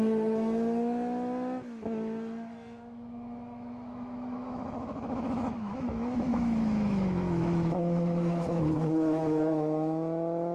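Open-wheel single-seater race car engine running hard at high revs. The pitch breaks sharply about two seconds in, falls away from about six to eight seconds in, and climbs again near the end.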